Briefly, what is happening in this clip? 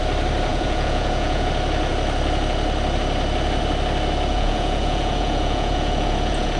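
Heavy diesel truck engine idling steadily, a low rumble with a steady whine above it, as a recovery winch slowly pulls a stuck dump truck out of deep mud.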